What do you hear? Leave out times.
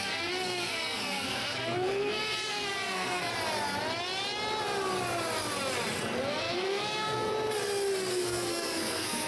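Spindle moulder's spinning cutter shaping a wooden workpiece on a copying ring. The cutting whine starts suddenly and sweeps up and down in pitch again and again.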